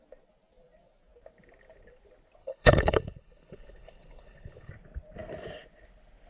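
Underwater sound: one sharp, loud knock about two and a half seconds in, followed by bubbling and gurgling water with knocks and scrapes.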